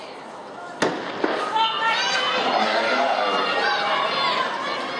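A starting gun fires once, sharply, about half a second in, sending the hurdles race off. Straight after it many spectators start shouting and cheering, louder than the murmur before the shot.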